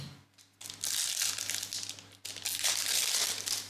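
Foil wrapper of a 2021-22 NBA Hoops trading card pack crinkling as it is torn open by hand, in two stretches of rustling that begin about a second in.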